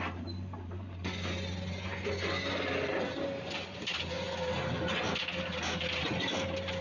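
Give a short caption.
Heavy diesel engines running with a steady low drone, while a Komatsu crawler excavator's bucket digs into soil and rock with scattered knocks and scraping.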